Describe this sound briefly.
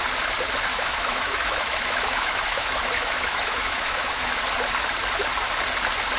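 Creek waterfall: water pouring and splashing in a steady, unbroken rush.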